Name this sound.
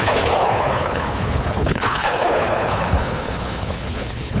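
revolver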